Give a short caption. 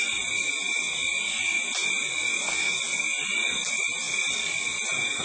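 Rainforest insect chorus: a steady high-pitched drone held on a few fixed pitches, with a couple of faint clicks.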